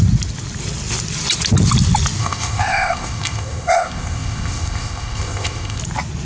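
Macaques giving short, wavering, pitched calls, three or four of them spaced through the second half. Near the start and again about one and a half seconds in there are heavier thumps and rustles against the microphone, which are the loudest sounds.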